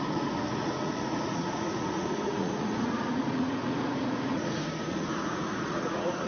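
Steady workshop machinery noise: an even rushing hiss with a faint machine hum under it.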